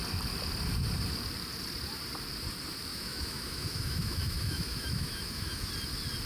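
Insects chirring steadily in a faint, continuous high band, with an uneven low rumble underneath.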